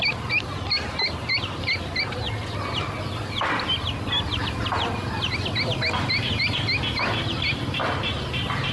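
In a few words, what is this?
duckling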